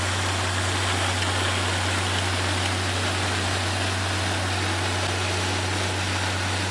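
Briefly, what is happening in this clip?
John Deere 5100R tractor's diesel engine running at a steady speed, driving hydraulic rotary brushes that scrub weeds from paving with a steady hiss.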